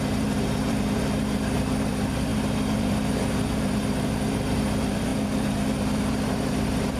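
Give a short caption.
Beko front-loading washing machine in a fast spin, near 1000 rpm, with a steady loud hum and rushing noise from the drum and motor. It is spinning a badly unbalanced load.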